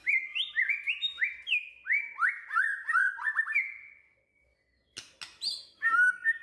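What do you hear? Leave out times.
White-rumped shama singing: loud whistled phrases, including a run of notes falling in pitch.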